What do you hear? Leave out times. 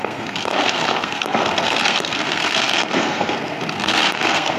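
Fireworks and firecrackers going off across a city: a dense, unbroken run of bangs, pops and crackles with no pause.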